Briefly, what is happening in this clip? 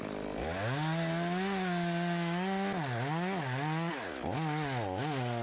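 Stihl two-stroke chainsaw sawing through a coconut palm trunk. It revs high under load in three spells, with the pitch wavering through the cuts, and drops to idle between them.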